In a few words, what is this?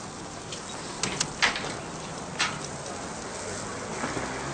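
street ambience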